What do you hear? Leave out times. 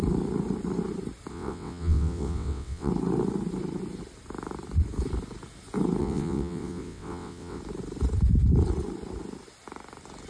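Ragdoll cat purring loudly while being massaged.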